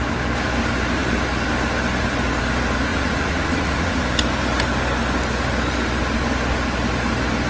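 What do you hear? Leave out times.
Steady mechanical hum of a room, even throughout.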